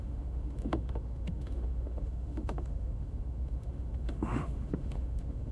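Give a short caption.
Fixed-spool spinning reel being wound in under the load of a string of hooked mackerel: light, irregular clicking. A couple of short grunts from the angler.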